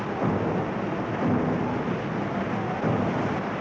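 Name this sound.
waves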